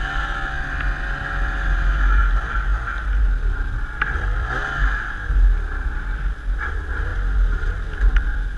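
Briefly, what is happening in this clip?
Snowmobile engine running, its revs rising and falling again and again as it is ridden through deep snow.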